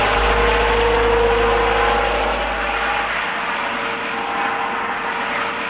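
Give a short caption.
Rescue helicopter flying away overhead: a steady rush of rotor and turbine noise with a constant whine.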